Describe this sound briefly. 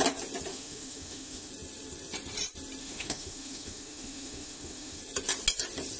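Sliced onions sizzling in hot coconut oil in a pot, with a spatula stirring them and clicking against the pot now and then.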